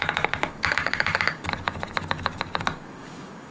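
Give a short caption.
Typing on a GMK67 custom mechanical keyboard built with polyfill, a tape mod and lubed stabilizers.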